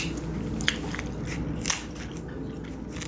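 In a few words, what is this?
crab shell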